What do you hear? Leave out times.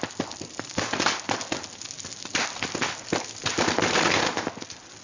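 Firecrackers bursting in rapid, dense volleys inside a large bonfire, over the crackle of the burning pyre.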